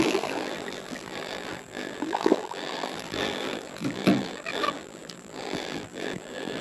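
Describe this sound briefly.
Water splashing and sloshing around a kayak, with scattered short knocks.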